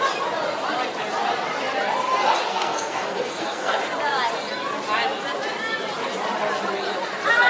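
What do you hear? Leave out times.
School classroom ambience: many students chattering at once, a steady babble of overlapping voices with no single clear conversation.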